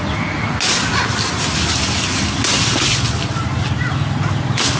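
Cleaver chopping into a sugar cane stalk: three sharp chops about two seconds apart, the last two each followed by a lighter knock.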